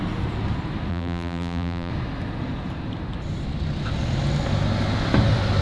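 Steady low rumble of distant road traffic, with two short sharp knocks near the end.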